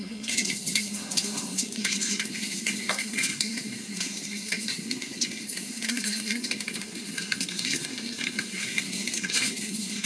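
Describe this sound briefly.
Raw potato strips sizzling and crackling in hot oil in an aluminium pot as chips fry, with frequent small pops.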